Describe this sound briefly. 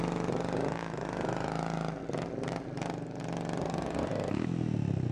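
Straight-piped 110cc Chinese quad's small single-cylinder four-stroke engine running loud and unmuffled, revving up and down as it is worked through deep mud.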